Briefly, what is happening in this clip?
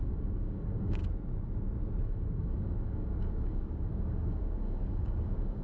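Steady low road and tyre rumble heard inside the cabin of a Nissan X-Trail Hybrid cruising on an expressway.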